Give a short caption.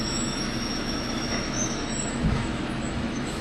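Ride inside a Seoul Line 1 electric commuter train slowing into a station: a steady rumble of wheels and running gear, with a high whine that slides down in pitch as the train slows.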